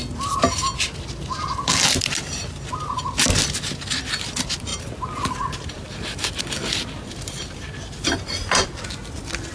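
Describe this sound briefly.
Hands working on a wooden chopping board: papery skin crackling as a garlic clove is peeled, scattered soft clicks, and a few sharp knocks, the loudest two close together late on.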